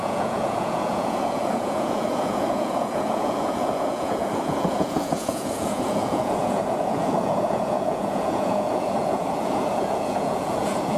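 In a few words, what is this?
freight train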